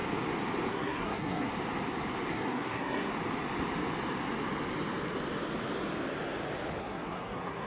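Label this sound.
waterfall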